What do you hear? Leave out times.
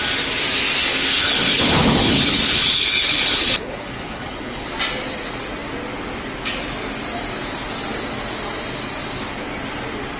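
Workshop machinery noise, a steady hiss and rumble.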